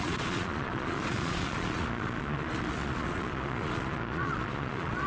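Nylon sleeping bag rustling as it is pulled out and spread, over a steady hiss of rain. Near the end a bird calls several times in quick succession.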